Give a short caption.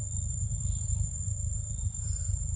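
Forest ambience.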